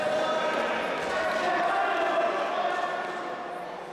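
Indistinct voices echoing in a large sports hall.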